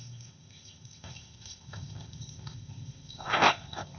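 A rabbit nosing the plastic cups of a treat puzzle tray, making faint plastic clicks and knocks. A louder brief clatter comes about three and a half seconds in, as a cup is pushed loose.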